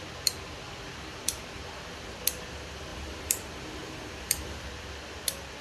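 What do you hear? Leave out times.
Relays on a 16-channel relay module switching on one after another.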